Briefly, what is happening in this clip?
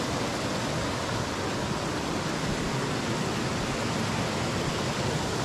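Steady rush of falling water from a mountain waterfall or cascade. Its tone and level shift abruptly a few times.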